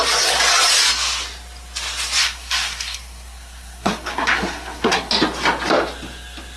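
Scraping and rubbing of a cast-iron saw vise being worked and moved on a wooden bench, in a burst about a second long and then a shorter one. This is followed by a run of rubbing and clicks as a handsaw is drawn from a wall rack, ending in a sharp click.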